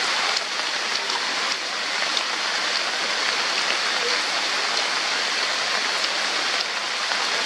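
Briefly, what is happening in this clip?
Heavy rain falling on rainforest foliage, a steady, even hiss.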